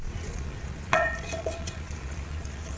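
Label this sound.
stirring pot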